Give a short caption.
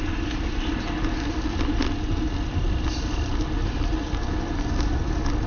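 Wind buffeting the camera microphone and rolling noise from riding along a paved path, a steady low rumble.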